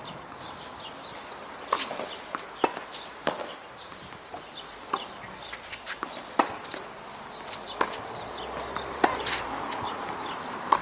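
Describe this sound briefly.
Tennis rally.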